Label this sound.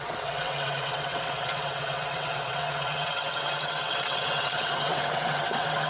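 engine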